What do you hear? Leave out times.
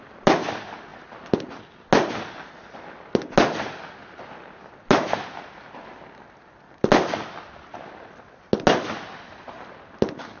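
Blackboxx Fireworks Freimaurer firework battery firing shot after shot.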